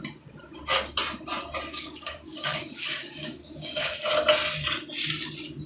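A metal paint scraper scraping old silicone sealant off the edge of a granite countertop in quick repeated strokes, about two or three a second, starting about half a second in.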